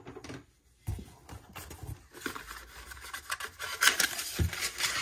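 Cardboard packaging inserts being handled and scraped against the inside of a cardboard shipping box: irregular rustling and scraping that grows busier and louder in the second half.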